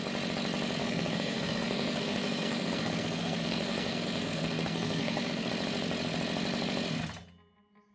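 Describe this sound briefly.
Freshly rebuilt Zenoah G45L two-stroke brush cutter engine running steadily on a stand.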